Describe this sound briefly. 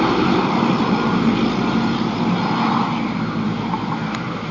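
Twin turboprop engines and propellers of a Bombardier Dash 8 Q300 airliner running at low power while it rolls and taxis.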